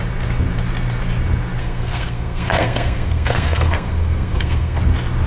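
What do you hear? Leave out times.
Soft rustling and light clicks of book pages being leafed through.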